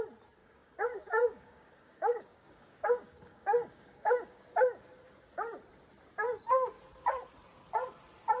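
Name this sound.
dog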